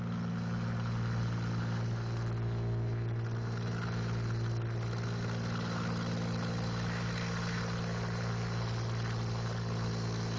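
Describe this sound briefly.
John Deere 4020 tractor engine running hard at a steady pitch under heavy load as it pulls a weight sled down the pulling track.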